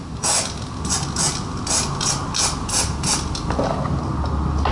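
Aerosol can of spray paint being worked in a quick run of short, hissy strokes, about three a second, spraying a pair of climbing shoes black.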